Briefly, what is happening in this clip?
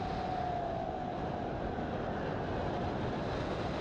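Steady wind rushing over the onboard camera's microphone on a Twinstar twin-motor electric RC plane in flight. A faint motor whine rises and falls in pitch with the throttle now and then.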